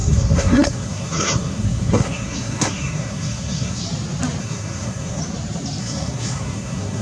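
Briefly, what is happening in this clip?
Steady low buzzing hum.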